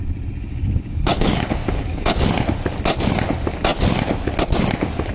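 Locally made Scorpion-copy 30 bore (7.62×25 mm Tokarev) pistol fired in single shots: five sharp reports a little under a second apart, starting about a second in.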